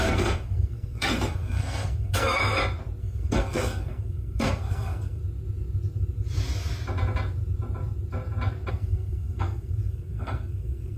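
Kitchen handling noises: a run of short rustles and knocks, the sharpest a click about four and a half seconds in, then a few lighter ticks, over a steady low hum.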